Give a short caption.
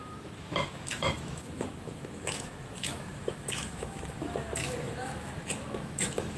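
Close-up eating sounds: a crab shell being cracked and pulled apart by hand, fingers and food on a plate, and chewing. These come as a string of sharp clicks and cracks.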